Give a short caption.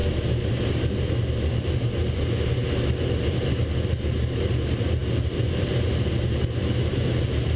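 Steady, loud rush and rumble of airflow inside a Grob G103 glider's cockpit while it is on aerotow behind a tow plane.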